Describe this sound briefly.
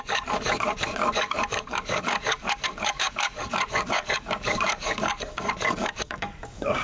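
Bow drill in use: a wooden spindle spun back and forth by the bow in the notch of a wooden hearth board, a rhythmic squeaky grinding rub with each stroke, grinding out the black char dust that becomes the ember.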